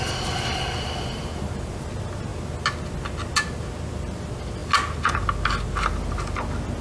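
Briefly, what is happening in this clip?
Motorcycle fuel pump parts being handled and fitted together on a metal bench: scattered sharp clicks and taps of plastic and metal pieces.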